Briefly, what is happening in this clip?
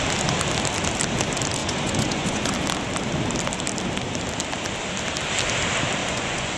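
Heavy storm surf breaking and washing over a rocky shore: a steady rush of churning water, with deep thuds as big waves break a few times.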